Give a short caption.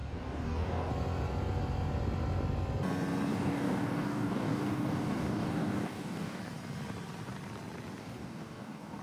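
Honda Pioneer UTV underway.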